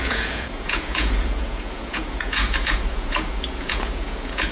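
Computer keyboard keys pressed one at a time in an irregular series of light clicks, moving down through a text file in the vi editor.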